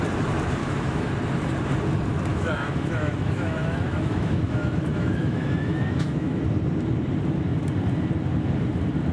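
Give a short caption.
Cabin noise of a Boeing 747-400 airliner taxiing just after landing: a steady low rumble of engines and rolling wheels, heard from inside the cabin, with faint voices over it.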